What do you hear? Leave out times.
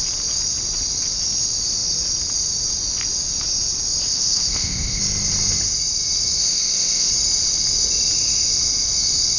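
Steady high-pitched chorus of night insects in tropical rainforest, such as crickets.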